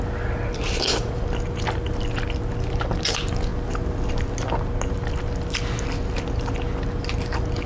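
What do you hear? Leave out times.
A person eating chewy noodles close to the microphone: soft chewing and mouth clicks throughout.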